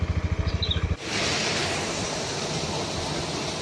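An engine idling with a quick, even pulse, which cuts off abruptly about a second in. A steady outdoor rushing noise follows.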